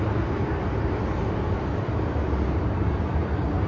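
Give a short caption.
Cabin noise of an MTR M-train underground train running: a steady rumble and hiss.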